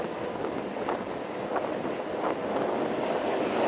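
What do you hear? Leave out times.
Wind rushing over the microphone of a camera on a moving bicycle, with road traffic noise underneath.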